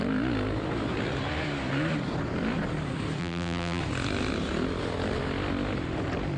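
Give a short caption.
Motocross bike engines running on the track, the pitch climbing and dropping again and again as the throttle is opened and closed.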